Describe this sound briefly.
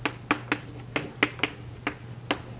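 Chalk tapping and scraping on a chalkboard as an equation is written.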